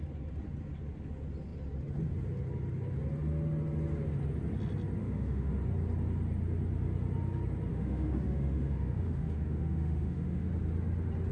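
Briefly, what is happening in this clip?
Cummins ISL9 diesel engine of a 2011 Orion VII transit bus under way.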